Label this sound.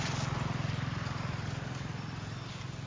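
vehicle engine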